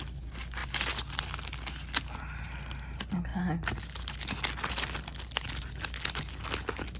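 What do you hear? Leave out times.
Plastic-sleeved cardboard sticker packs being handled and shuffled together, making an irregular run of crinkling and rustling with small clicks.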